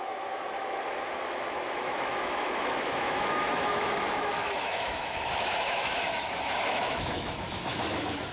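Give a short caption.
Trains running past on the track with a steady rumble of wheels on rail.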